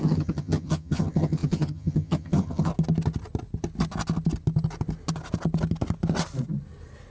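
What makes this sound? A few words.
cutting board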